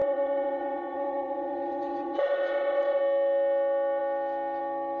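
Bell-like chime tones ringing: one sustained strike, then a second strike about two and a half seconds in that rings on and slowly fades.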